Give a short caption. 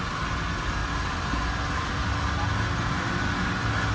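Outdoor road-traffic and vehicle noise.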